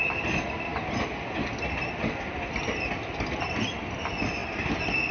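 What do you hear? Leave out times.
Indian Railways passenger coaches rolling past, their wheels clicking irregularly over rail joints and points, over a steady high-pitched whine.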